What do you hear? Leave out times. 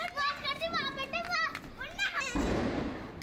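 Several children's voices, high-pitched and excited, shouting and chattering over one another.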